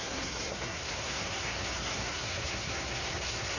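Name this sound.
hailstorm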